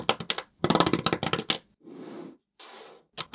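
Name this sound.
magnetic balls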